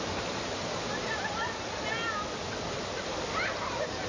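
Steady rush of river water pouring over a rock ledge, with brief faint voices over it.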